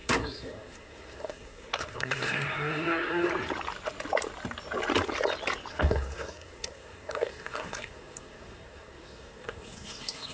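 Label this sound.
liquid pouring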